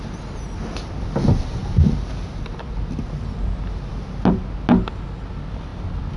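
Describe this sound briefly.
A few short, sharp clicks and knocks over a faint background.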